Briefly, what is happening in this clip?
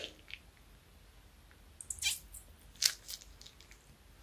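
Small plastic zip bag of blue slime squeezed and emptied by hand: faint, scattered crinkles and clicks of the plastic, with small wet pops of the slime as it is pressed out.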